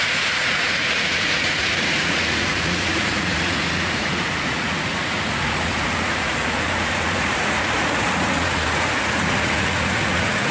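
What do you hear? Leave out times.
Steady rush of floodwater and rain. Car engines pass through the water, one pushing a bow wave.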